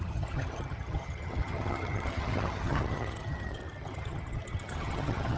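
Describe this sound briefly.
Wind buffeting the microphone over small waves lapping at the shoreline.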